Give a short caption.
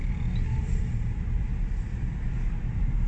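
Steady low rumble of a car driving through city traffic, heard from inside the cabin.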